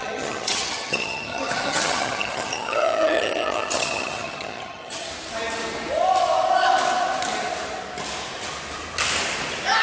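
Badminton rally: several sharp racket-on-shuttlecock hits about a second apart, with short high squeaks from shoes on the sports-hall floor.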